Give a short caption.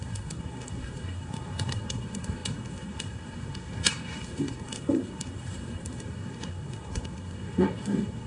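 Kitchen handling sounds: a glass jar of dried porcini and dishes clinking and knocking on a wooden chopping board, with a few sharp knocks.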